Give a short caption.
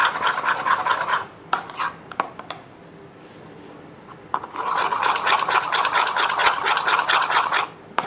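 Metal spoon briskly stirring a creamy conditioner-and-olive-oil hair mix in a plastic bowl: rapid, even scraping strokes against the bowl.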